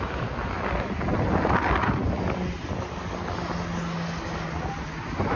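Road traffic passing on a multi-lane highway below, with wind buffeting the microphone; vehicles swell past about one and a half seconds in and again near the end.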